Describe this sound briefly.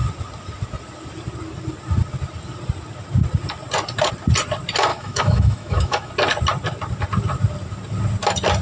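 Handling sounds of a wooden plank and a parang being moved about and laid down: low rumbles and scattered knocks.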